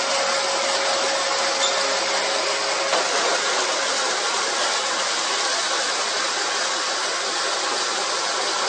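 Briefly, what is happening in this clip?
Semi-automatic wood drilling machine running steadily, its bit cutting into a clamped door-frame timber and throwing off sawdust.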